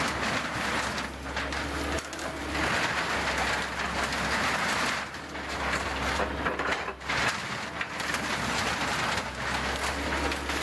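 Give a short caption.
Volvo compact excavator's diesel engine running under load as its bucket and thumb crush and fold the sheet-metal panels and wood framing of a shed, with continual crumpling, scraping and cracking of metal and wood over a steady low engine hum.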